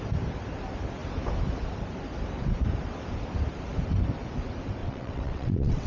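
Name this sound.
wind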